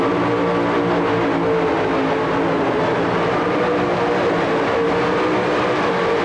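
Super modified two-wheel-drive pulling truck's 567-cubic-inch engine held at full throttle, running loud at a nearly steady high pitch as the truck drags the weight-transfer sled down the track.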